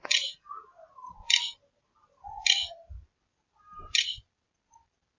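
Computer mouse button clicking four times, about once a second, as keys are picked one by one on an on-screen keyboard to type a password.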